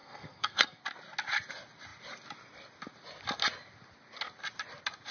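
A dog pushing, pawing and biting at a large ball on grass and dirt: irregular scuffs, scrapes and sharp knocks. The loudest knocks come about half a second in and about three seconds in.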